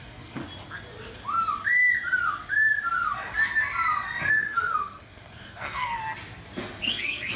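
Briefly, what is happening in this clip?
Cuban amazon parrot calling in bouts of squawks, short chirps and arching whistles that rise and fall in pitch, with brief pauses between.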